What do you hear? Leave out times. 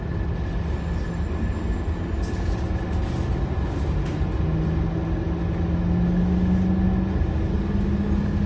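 Scania K230UB bus's diesel engine and drivetrain heard from inside the saloon while under way: a steady rumble with a constant high whine.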